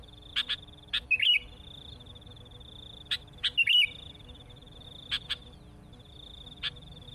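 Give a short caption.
Sooty-headed bulbul (kutilang) calling again and again.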